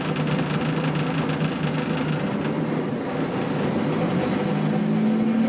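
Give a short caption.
Volvo B10BLE bus's rear-mounted six-cylinder diesel engine heard from inside the saloon, running steadily as the bus drives.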